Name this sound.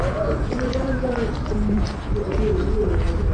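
footsteps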